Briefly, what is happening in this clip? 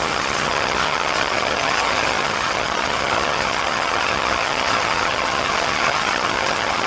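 Heavy thunderstorm rain pouring down, a steady loud hiss.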